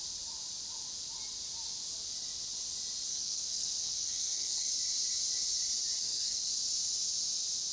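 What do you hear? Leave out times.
Rainforest insect chorus.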